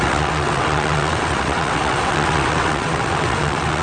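KiHa 150 diesel railcar standing with its engine idling: a steady low engine hum with an even hiss over it.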